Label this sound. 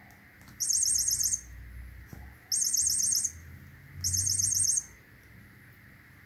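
chirp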